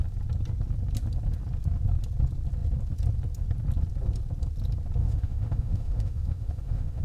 Netzow, Templin, Deutschland - iron furnace at work
an old iron furnace heating up the room
(Sony PCM D50, Primo EM172)